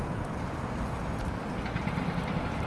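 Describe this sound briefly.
Steady low outdoor rumble of distant city traffic, with a faint engine hum and wind buffeting the microphone.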